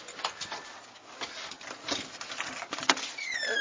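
A front door being opened: several clicks and knocks from the latch and handle, then a high squeak from the hinge about three seconds in as the door swings open.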